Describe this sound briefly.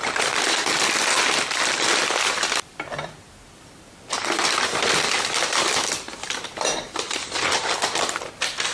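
Sheets of white packing paper crinkling and rustling as ceramic bowls are wrapped in them, in long spells with a few short pauses.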